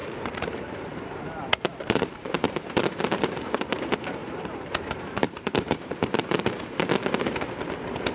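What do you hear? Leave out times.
Fireworks display: a dense, continuous run of crackling and popping bursts with no break, over the steady chatter of a large crowd.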